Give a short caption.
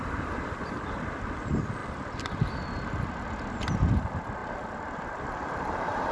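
Wind rumbling on the microphone and road noise while riding along a street.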